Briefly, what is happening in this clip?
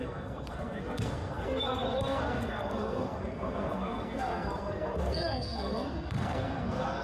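Indistinct chatter of players in a reverberant sports hall, with a basketball bouncing on the court in scattered knocks and a couple of brief high squeaks.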